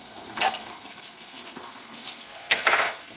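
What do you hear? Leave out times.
Plates and a metal baking pan clattering as they are loaded into a dishwasher's racks, a string of separate knocks and clinks, with water running from a kitchen tap behind them.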